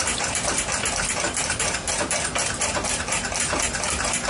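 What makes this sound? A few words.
clock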